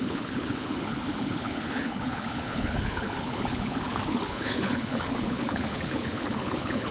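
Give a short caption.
A stream running, a steady rush of water.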